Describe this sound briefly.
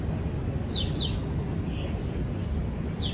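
A bird calling repeatedly.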